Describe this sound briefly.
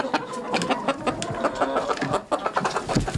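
Chickens clucking: many short clucks in quick succession.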